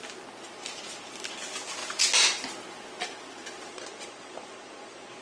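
Plastic CD jewel case being handled: a few light clicks, then one loud sharp clack about two seconds in, and a few faint ticks after it.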